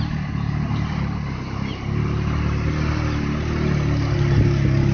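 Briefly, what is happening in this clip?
Honda FourTrax 420 ATV's single-cylinder engine running under varying throttle as the quad ploughs through a shallow river, with water splashing and spraying.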